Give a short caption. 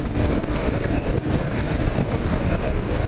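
Kawasaki KLR 650 single-cylinder engine running at a steady cruise, heard under a steady rush of wind and road noise, its note climbing slowly as the bike gathers speed.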